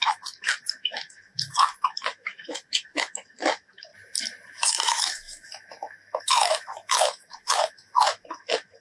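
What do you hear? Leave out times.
Close-miked crunchy bites and chewing of crisp raw fruit, many crunches in quick, uneven succession with a few short pauses.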